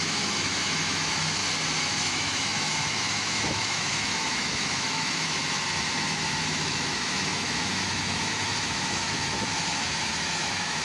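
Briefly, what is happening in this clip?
Honda Jazz four-cylinder petrol engine under full load on a chassis dynamometer.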